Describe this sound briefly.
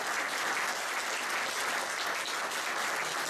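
Audience applauding.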